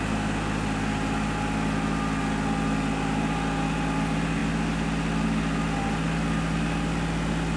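Kubota compact tractor's diesel engine running steadily at an even, low speed as the tractor creeps forward with its front loader.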